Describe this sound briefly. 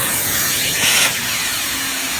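Duct-cleaning vacuum hose pulling air through a floor heat register: a steady, strong hissing rush of air.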